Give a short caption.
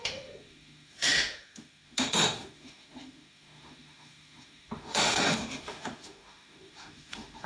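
A metal spoon clinks and scrapes against a frying pan and ceramic plates as scrambled eggs are scooped out and served.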